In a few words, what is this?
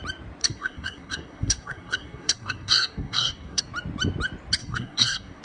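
cockatiel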